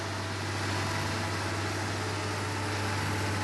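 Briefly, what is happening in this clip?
Heavy diesel truck engines running hard under load as a tow truck hauls a loaded Mercedes-Benz log truck, which cannot climb the slippery muddy road on its own, up the slope on a cable.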